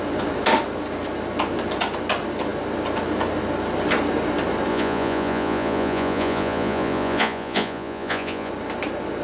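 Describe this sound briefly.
Plastic snap clips of a laptop's screen bezel popping loose as it is pried off the lid with a plastic pry tool: a dozen or so sharp, irregular clicks, some in quick pairs, over a steady background hum.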